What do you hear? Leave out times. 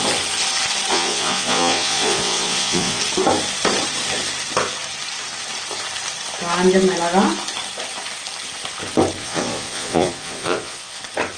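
Whole shallots sizzling in hot oil in a steel kadai, stirred with a metal perforated ladle that scrapes and clinks against the pan.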